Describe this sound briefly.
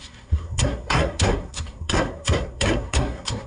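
Stone pestle pounding Thai green curry paste in a heavy stone mortar.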